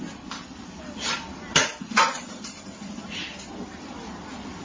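Plastic water bottle knocked off a shelf by a cat, hitting the floor with a sharp knock and bouncing once about half a second later, after a few lighter taps.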